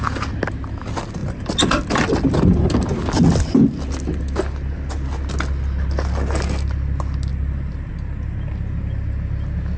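Driver's door of a 1992 Ford F350 pickup being opened by hand: the outside handle and latch click and rattle, ending in two sharp metallic clunks about three and a half seconds in, then a lighter rattle a few seconds later. A steady low rumble lies under it.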